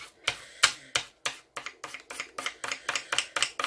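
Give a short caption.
Black soft pastel stick scrubbed hard back and forth on paper.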